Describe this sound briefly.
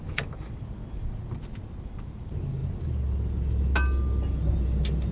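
Scattered metal clicks and clinks from a pry bar and hand tools against the car's steering rack and front crossmember.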